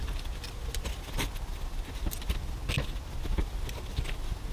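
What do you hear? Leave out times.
Steel CV joint parts (balls, cage and inner hub) clinking and knocking as they are handled and set down, with sharp metallic clinks at irregular intervals.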